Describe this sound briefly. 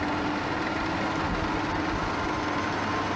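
Deckel FP42NC universal tool milling machine running under power with its coolant system on: a steady hum with an even hiss of coolant spraying.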